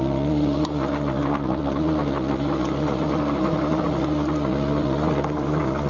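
Komatsu PC45MR mini excavator's diesel engine running at a constant speed with a steady whine, as its bucket works into a tree stump's root mass with scattered snaps and cracks of roots.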